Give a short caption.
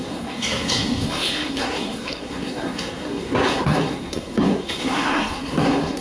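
Spoons and forks clinking and scraping against ceramic plates and bowls while people eat.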